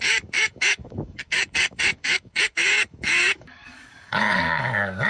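A duck call, held in a black Labrador's mouth, sounding a rapid run of short quacks, about four to five a second, which stops about three and a half seconds in. Near the end comes a long, wavering animal call whose pitch slides down, up and down again.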